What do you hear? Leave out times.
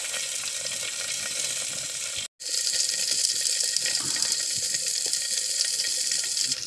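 Oil sizzling in an aluminium pot over a wood fire as pieces of food fry, with a spoon stirring and clicking against the pot now and then.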